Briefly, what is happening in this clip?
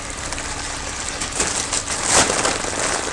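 Helium rushing from the neck of a foil party balloon as it is breathed in, with small crinkles from the foil.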